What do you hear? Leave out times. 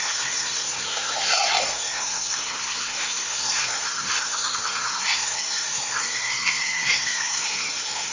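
Birds calling and chirping, with short trills, over a high thin insect trill that pulses on and off steadily.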